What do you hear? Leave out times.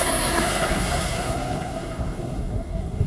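Turbine engine of a large radio-controlled Eurofighter Typhoon jet model in flight.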